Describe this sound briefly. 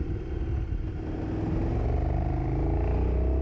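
KTM 1290 Super Duke R's V-twin engine heard on board as the bike rides through a roundabout, its revs rising and falling with the throttle.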